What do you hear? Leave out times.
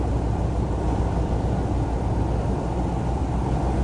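Piston engine and propeller of a light single-engine aircraft droning steadily inside the cockpit through the final approach, touchdown and landing roll.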